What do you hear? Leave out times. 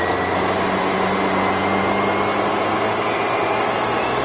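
Bissell PowerLifter Swivel upright vacuum cleaner running steadily while its nozzle is pushed over a mattress: a constant motor hum with a high whine.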